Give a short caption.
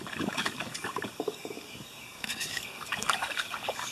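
Lake water sloshing and lapping against kayak hulls, with scattered short knocks and splashes.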